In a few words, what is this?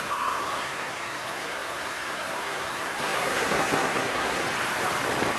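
wind noise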